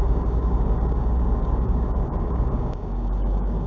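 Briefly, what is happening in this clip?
Steady engine and road noise of a car being driven, heard from inside the cabin.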